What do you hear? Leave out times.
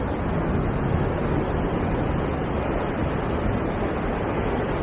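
Ocean surf breaking and washing over a rocky shoreline, a steady rushing sound.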